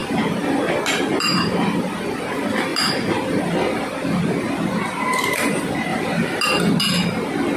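Eating utensils clinking against glass and ceramic bowls during a meal: about six short, ringing clinks at uneven intervals, two close together near the end.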